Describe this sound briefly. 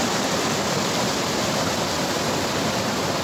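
River water rushing over rocks and through shallow rapids, a steady rush of water.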